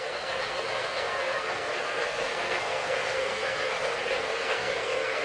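Three-rail O-gauge model trains running past on metal track: a steady mix of wheel clatter and electric-motor whir.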